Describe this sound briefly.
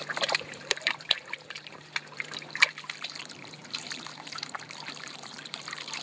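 Water splashing and trickling in a stock water tank as hands wash in it and a metal coffee pot is filled.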